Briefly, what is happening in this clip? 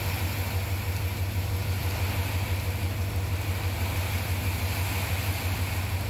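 Low, steady hum of a large idling engine with a fine even pulse, under the continuous hiss of heavy rain.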